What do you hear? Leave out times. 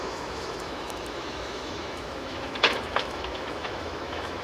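Diesel engines of a Caterpillar 330F excavator and a tractor running steadily.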